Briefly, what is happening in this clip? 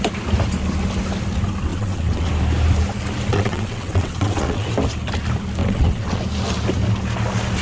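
Yamaha 200 outboard motor running steadily with a low hum, with wind on the microphone and scattered short knocks and splashes of water against the boat.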